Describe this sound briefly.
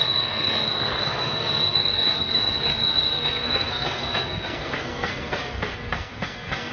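Loaded coal train passing, led by diesel locomotives.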